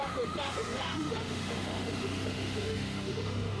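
A motor engine idling steadily, a low even hum, with people talking in the background during the first second or so.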